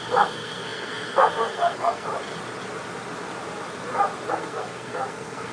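Short animal calls in quick clusters of three or four, with a faint steady high whine that stops about two seconds in.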